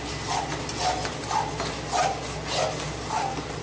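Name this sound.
spatula scraping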